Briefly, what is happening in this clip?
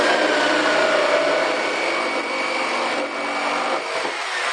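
Electric jigsaw cutting a circle through the hard plastic lid of an ice chest.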